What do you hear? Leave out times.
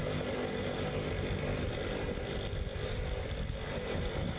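Electric motor running a drum sanding sleeve, with a sneaker's rubber outsole pressed hard against it and grinding steadily as the sole is roughened flat for gluing on a new rubber layer.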